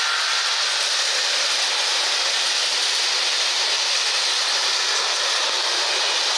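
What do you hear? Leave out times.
Long freight train of open box wagons rolling past at speed: a loud, steady rush of steel wheels on rail.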